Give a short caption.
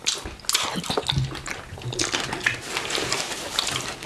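Wet, sticky hand-eating sounds of fufu with slimy okra soup: fingers squelching through the soup, chewing and lip smacking, in a fast irregular patter of small clicks.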